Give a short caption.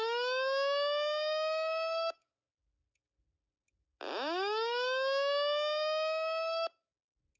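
Simplex fire alarm speaker sounding an evacuation tone: one short steady tone.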